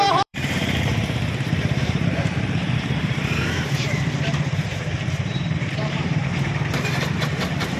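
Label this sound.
street traffic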